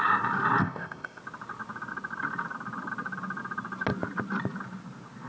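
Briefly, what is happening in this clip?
Steady, fast buzzing from the small electric motors aboard a radio-controlled one-metre sailboat, heard through the boat-mounted camera.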